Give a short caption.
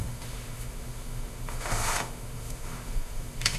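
Small metallic clicks and scrapes of a screwdriver and hand tools working the handle-lock screw and handle nut on an Abu Garcia Ambassadeur 6500CL baitcasting reel.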